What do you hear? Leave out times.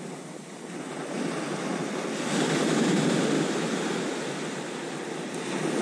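Small waves breaking on a beach.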